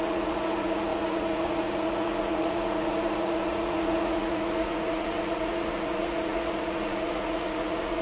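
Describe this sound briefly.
Orbital TIG welding on stainless steel tube in a Magnatech QX800-series orbital weld head.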